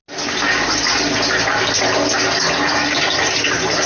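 A pot of cow peas boiling hard, with a steady bubbling that starts just after a brief silence.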